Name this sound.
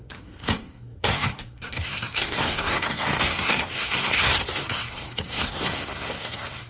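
rustling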